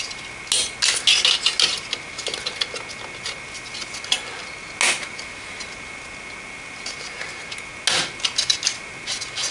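Sharp plastic clicks and light rattling from the Arctic Freezer 13 Pro cooler's fan and plastic clips being handled and snapped into place. There are three loud single clicks, about a half, four and a half and seven and a half seconds in, with lighter clicking around the first and last.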